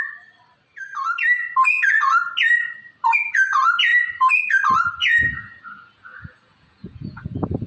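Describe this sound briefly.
Straw-headed bulbul (cucak rowo) singing: three bursts of quick, loud whistled notes that each drop in pitch.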